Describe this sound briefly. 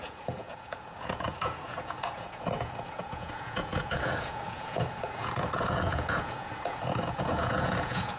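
Chris Reeve Large Inkosi folding knife shaving thin tinder curls off a dry wooden stick: irregular short scraping cuts of the blade through the wood.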